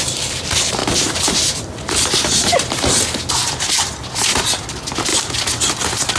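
Boxing gloves landing in an exchange of punches: short, irregular thuds, the sharpest about half a second in and just under three seconds in, with feet shuffling in between.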